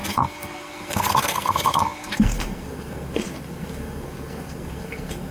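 A metal ladle scooping and scraping the crunchy, wet flesh out of a half watermelon in short irregular strokes. About two seconds in it stops abruptly, leaving near silence with a faint tick.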